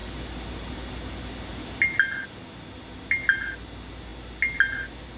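FlySky Noble NB4 transmitter giving three short two-note beeps, each stepping down in pitch, about a second and a half apart: the key tones of its touchscreen buttons being pressed as the menus are confirmed and exited.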